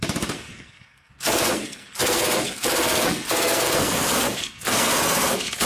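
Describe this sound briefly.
M240 7.62 mm belt-fed machine gun, mounted at a helicopter door, fired in short bursts.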